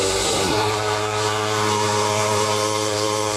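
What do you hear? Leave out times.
Small engine of a handheld paddy-cutting machine, fitted with a water-pump head, running steadily at high speed while it pumps a jet of water out of a pond.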